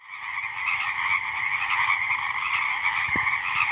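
A dense chorus of frogs calling together, fading in at the start and then holding steady.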